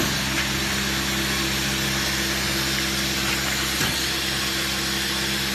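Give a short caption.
Automatic bag-on-valve aerosol filling and crimping line running: a steady machine hum under an even hiss, with frequent small clicks and knocks from the mechanism.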